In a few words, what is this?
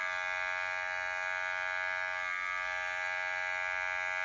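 hair clipper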